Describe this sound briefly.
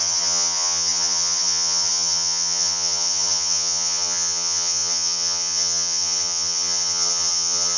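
Electric arc welding a repair bead on a steel sprayer wheel rim.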